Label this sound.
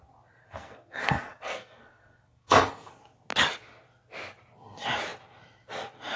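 dog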